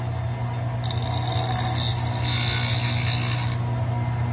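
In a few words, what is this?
bench grinder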